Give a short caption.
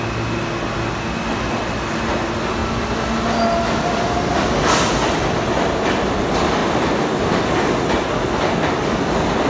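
R68A subway train pulling out of the station.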